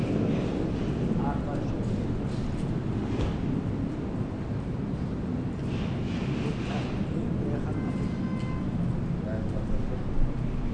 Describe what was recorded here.
field recording in Haifa downtown